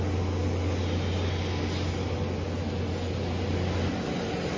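Loud steady engine noise on an airport apron: a deep hum over a broad rush. The deep hum cuts off about four seconds in, while the rush carries on.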